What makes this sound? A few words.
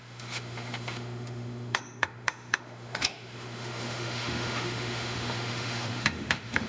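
hammer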